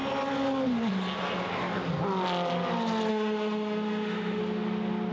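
Two 1960s race cars, an Alpine among them, pass at speed one after the other. Each engine note drops in pitch as the car goes by, the second about two seconds in with a brief rush of noise. After that a steady engine note runs on as the cars carry on down the straight.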